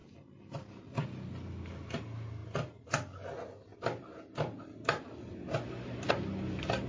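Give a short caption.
Fabric scissors cutting through two layers of lace, chantilly and sequined brocade.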